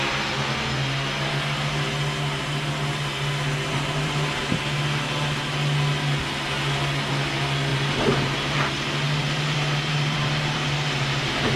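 The four Parkzone 480 960kv brushless motors and propellers of a homemade H-frame quadcopter, running steadily in flight with an even whirring hum.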